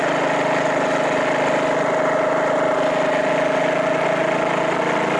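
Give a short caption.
Small engine of a motorized bicycle running under way, its pitch drifting slowly up and down and shifting in steps with the throttle, over a steady rush of wind and road noise.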